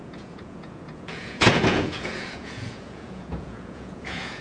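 A single loud slam about one and a half seconds in that dies away over most of a second. Before it comes a faint, regular ticking.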